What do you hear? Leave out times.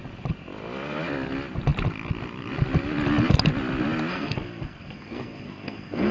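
Motocross dirt bike engine heard from on the bike, revving up and easing off again and again as the throttle is worked around the track. Clattering knocks from the bike over bumps run through it.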